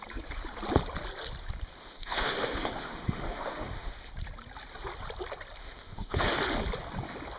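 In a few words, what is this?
kayak paddling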